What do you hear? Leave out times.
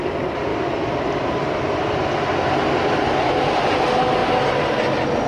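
Electric multiple-unit train running along the track.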